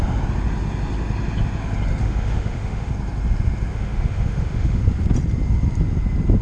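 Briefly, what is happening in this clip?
Wind rumbling over the microphone of a bicycle-mounted camera while riding along a road.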